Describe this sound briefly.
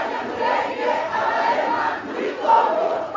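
Call-and-response protest chanting.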